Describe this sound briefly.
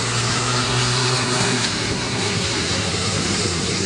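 Steady hum of a running engine, its pitch drifting slowly, over a haze of outdoor noise.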